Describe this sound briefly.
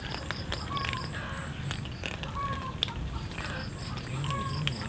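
Many cats crunching dry kibble off a concrete floor, heard as a dense patter of small crunches and clicks.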